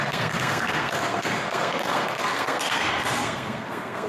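Scattered clapping from a small group of people, dying away near the end, with the light taps of table-tennis balls from games in the background.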